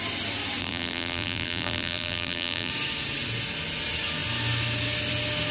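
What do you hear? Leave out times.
2003 Quintax five-axis CNC router running: its axis drives hum in low tones that shift in steps as the head moves between positions, over a steady hiss.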